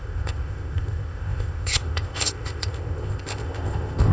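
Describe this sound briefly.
Small scattered clicks and ticks of a flexible-shaft screwdriver slowly turning a tiny crosshead screw out of a VW T4 ignition switch housing.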